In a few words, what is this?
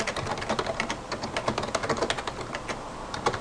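computer keyboard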